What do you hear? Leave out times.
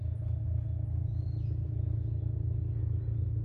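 A steady low mechanical rumble with a faint even hum, like a running engine or machine.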